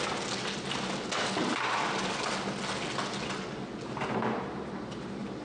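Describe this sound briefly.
Hard plastic toy track pieces knocking and tapping on a tabletop as they are handled and fitted together, a string of sharp clicks and knocks.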